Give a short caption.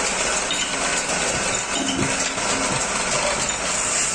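Stainless-steel milk pan spinning on a metal-spinning lathe with a hand-held tool pressed against it, giving a steady, even hiss of tool on turning metal as the top ring is joined onto the pan body.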